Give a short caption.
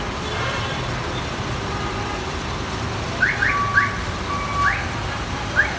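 Scania coach's diesel engine idling with a steady low rumble.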